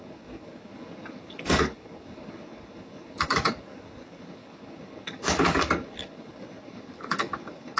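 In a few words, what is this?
fruit machine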